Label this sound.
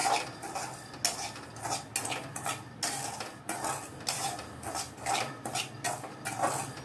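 spoon stirring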